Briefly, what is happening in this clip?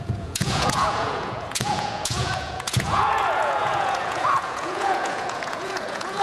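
Kendo bout: fencers' long kiai shouts, sharp cracks of bamboo shinai striking each other and the armour, and thuds of stamping feet on a wooden floor.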